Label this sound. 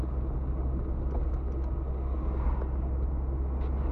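car interior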